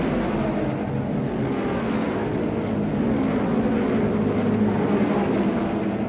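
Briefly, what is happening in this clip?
1976 Formula One race cars' engines running at high revs as several cars go past in turn, the pitch rising and falling with each pass.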